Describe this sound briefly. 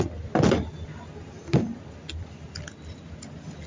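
Metal parts and tools knocking down onto a plastic tabletop.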